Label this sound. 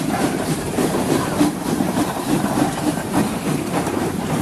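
steam train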